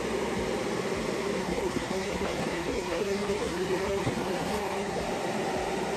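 Steady hum of small electric motors in an airbrushing setup running without a break.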